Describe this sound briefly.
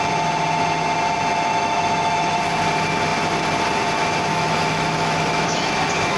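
A JR East 200 series Shinkansen standing at the platform, its onboard equipment humming steadily.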